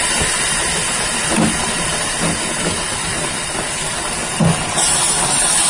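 Hot roasted semolina sizzling quietly in a frying pan, with two light knocks. About four and a half seconds in, hot sugar syrup is poured onto it and a much louder steamy hiss rises.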